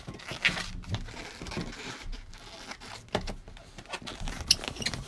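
Inflated latex twisting balloons (260s) rubbing against each other and the fingers as their ends are tied together, with irregular short scrapes and clicks.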